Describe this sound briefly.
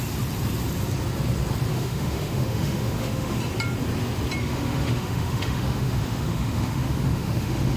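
Metal spatula clinking and scraping against a wok as shrimp, onion and greens are stir-fried, in many short scattered strokes over a steady low rumble.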